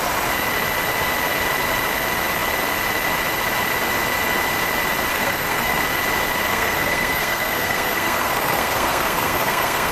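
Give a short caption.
Helicopter running on a ship's flight deck, a loud pitched drone.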